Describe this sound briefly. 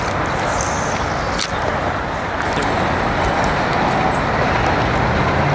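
Steady city traffic noise beside the river.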